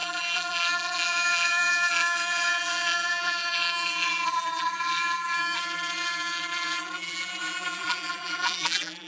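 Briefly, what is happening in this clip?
Milwaukee M18 cordless compact router running in a router table with its dust-extraction attachment fitted.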